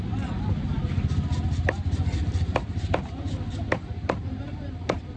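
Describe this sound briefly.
A large curved fish knife chopping through fish into a wooden log chopping block.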